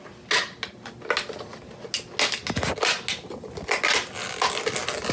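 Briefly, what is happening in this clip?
Small plastic toy ring cart and its packaging ties being handled.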